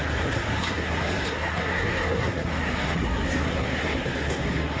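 Excavator's Yanmar diesel engine running steadily under load while its hydraulic earth auger bores into the road, with a few scattered knocks.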